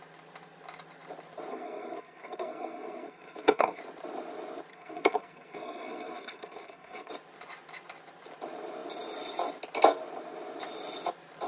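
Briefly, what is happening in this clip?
Light clicks, taps and clinks of small hard objects.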